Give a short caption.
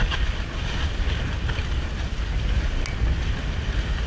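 Dog sled running over packed snow: a steady rumble and hiss from the runners, with wind on the microphone.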